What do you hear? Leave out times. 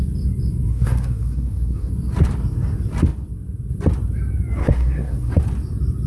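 A hand tamper pounding soil to compact it.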